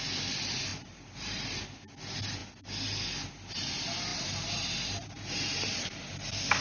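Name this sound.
airbrush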